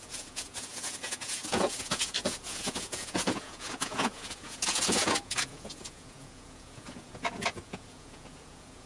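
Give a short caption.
Light clicks and knocks of objects being handled, in several short clusters with quiet gaps between.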